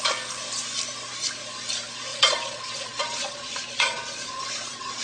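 Milk pouring from a plastic gallon jug into an enamelled Dutch oven while a wire whisk stirs it into a butter-and-flour roux for a white sauce. The whisk makes irregular clicks and scrapes against the pot about once a second.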